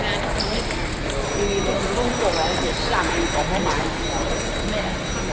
Waiting on payment and medicine cabinet stage, High-ceilinged hall, (Sound and Taiwan -Taiwan SoundMap project/SoundMap20121129-8), Binaural recordings, Sony PCM D50 + Soundman OKM II